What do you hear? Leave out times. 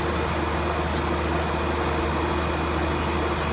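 Steady background hum and hiss, even throughout, with no distinct events.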